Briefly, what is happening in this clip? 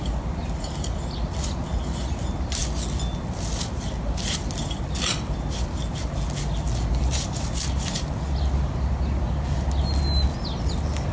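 Hand trowel digging and scraping in potting soil in a clay flowerpot: scattered small scrapes and clicks over a steady low rumble.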